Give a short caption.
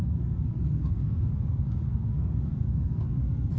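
Steady low rumble inside the cabin of an Airbus A350 airliner, with a faint hum above it.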